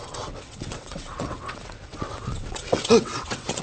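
Office background ambience: steady room tone with faint voices, scattered clicks and knocks, and a short rising-and-falling squeak about three seconds in.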